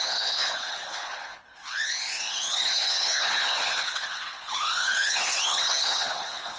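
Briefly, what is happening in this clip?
Small radio-controlled buggy driving in bursts on tarmac: its motor whines up in pitch again and again as it accelerates, over a rushing of tyres.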